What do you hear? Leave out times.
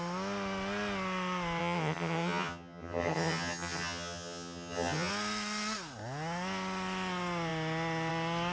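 Two-stroke chainsaw revved up and held at full throttle, cutting wood, its pitch dipping briefly several times.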